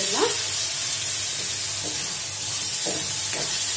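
Chopped vegetables sizzling in hot oil in a metal kadai, stirred with a long metal ladle that scrapes the pan a few times in the second half.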